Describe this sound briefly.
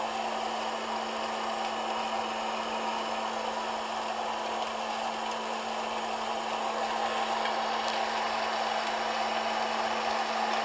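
Hot-air popcorn popper roasting coffee beans: its fan and heater blow steadily over a constant motor hum, with the beans tossed about in the air stream.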